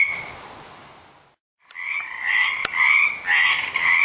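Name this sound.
frog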